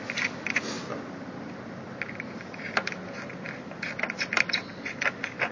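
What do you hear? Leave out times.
Small clicks and scrapes of a wire's crimped lug being fitted onto a brass binding-post terminal and the terminal cap being turned.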